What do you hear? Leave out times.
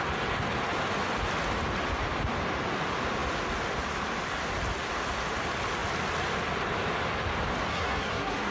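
Sea surf breaking and washing up a sandy beach: a steady rush of waves, with low gusts of wind buffeting the microphone.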